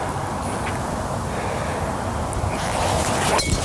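A golf club strikes a ball off the tee: one sharp crack about three and a half seconds in, over steady background noise.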